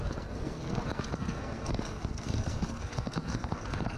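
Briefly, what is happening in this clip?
Mountain bike riding fast down a dirt trail: a steady rumble of tyres on the dirt with constant rattling and clattering of the bike over bumps, and wind buffeting the microphone.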